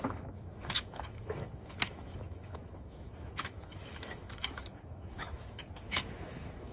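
A series of irregular sharp clicks and light scraping or rustling, over a faint low rumble.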